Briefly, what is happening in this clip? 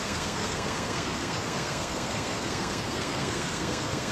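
Mountain stream rushing over rocks in small cascades, a loud, steady rush of water.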